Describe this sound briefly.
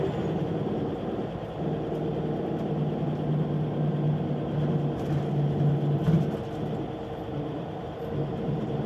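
Scania CL94UB city bus heard from the passenger cabin, its engine rising in pitch and loudness as the bus pulls away and picks up speed.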